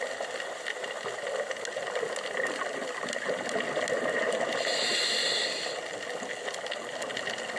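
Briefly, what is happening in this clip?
Scuba diver breathing through a regulator, heard underwater.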